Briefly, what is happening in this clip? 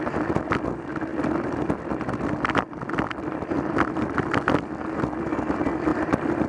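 Road bicycle rolling on tarmac, heard from a camera mounted on the bike: steady tyre and wind noise with a constant hum, broken by frequent short clicks and rattles as the mount jolts over the road surface.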